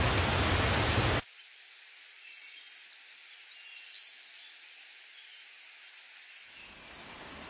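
Forest ambience: a steady hiss that cuts abruptly, about one and a half seconds in, to a thinner, quieter hiss with a few faint high chirps, likely from insects or birds.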